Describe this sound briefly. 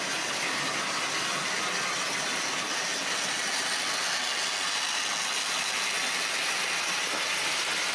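Tri-ang model train running on the track.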